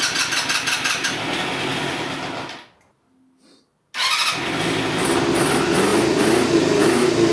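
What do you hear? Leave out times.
Yamaha 250cc sportbike engine running in stretches, with a fast, even beat.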